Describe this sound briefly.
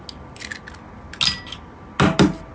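Eggs being cracked one after another on the rim of a bowl: a series of sharp taps and shell cracks.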